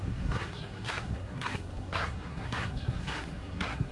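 Footsteps crunching on a gritty dirt path at a steady walking pace, about two steps a second.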